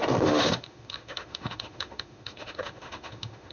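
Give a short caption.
Latex balloon sculpture being handled and marked with a paint pen.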